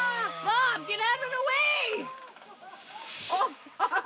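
People screaming and shrieking with high, wavering voices as a tree being felled comes down, over a low steady hum that stops a little under two seconds in. The voices die away about two seconds in, and a short burst of noise follows near the end.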